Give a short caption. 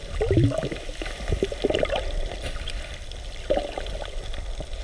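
Water sloshing and gurgling, heard muffled through a camera held underwater.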